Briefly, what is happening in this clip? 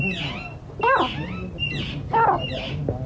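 Captive farm birds calling over and over.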